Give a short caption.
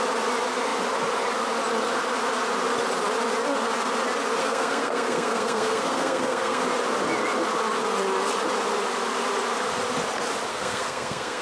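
Honeybees buzzing at a hive entrance, a low, steady hum of many bees together.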